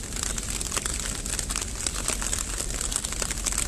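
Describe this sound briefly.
Steady rain falling: a dense, even hiss of many small drop impacts.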